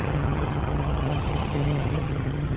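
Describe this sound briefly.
Street traffic: a motor vehicle passes close by.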